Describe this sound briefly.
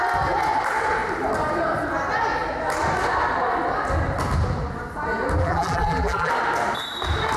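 Volleyball being played in a sports hall: players shout calls, and the ball thuds off hands and the hard floor in bursts, all echoing in the large hall.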